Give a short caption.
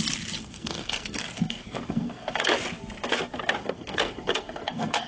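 Dry leaves crackling and crunching as they are grabbed by hand and stuffed into the rear hopper of a plastic Bruder toy recycling truck. Irregular sharp clicks and knocks of hard plastic run through it.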